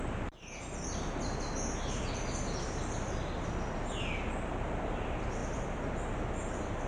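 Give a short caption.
Birds chirping and trilling over a steady hiss.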